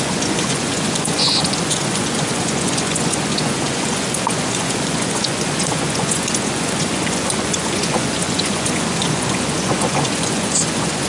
Ardmaghbreague, Co. Meath, Ireland - AMT - underwater creatures
underwater activity in black contaiuner destined for cows to drink on the edge of the field, very hot afternoon. equip.: SD 722 + hydrophone CRT C55.
25 July 2014